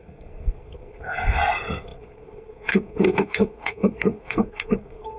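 A faint short breath, then a run of about ten sharp, irregularly spaced clicks over two and a half seconds: computer keyboard keys tapped to step-jog the CNC mini mill while setting a zero with an edge finder.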